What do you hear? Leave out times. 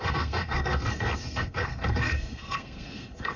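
A milling machine running and cutting a small metal part.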